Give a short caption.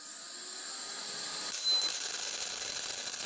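MIG welder arc crackling as it tack-welds a steel steering shaft, in two runs.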